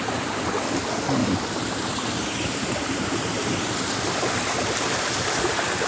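A small stream of clear spring water rushing steadily over rocks and through a stone channel.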